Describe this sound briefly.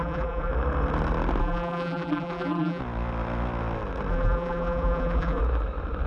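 Small off-road vehicle's engine running under way, its pitch rising and falling several times as the throttle is opened and eased, over a steady low rumble.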